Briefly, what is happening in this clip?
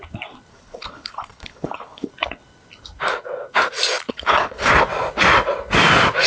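Close-miked eating of spicy instant ramen: chewing with scattered small mouth noises.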